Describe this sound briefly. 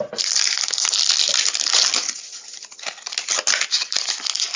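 Trading card pack wrappers being torn open and crinkled by hand, in about five bursts separated by short pauses.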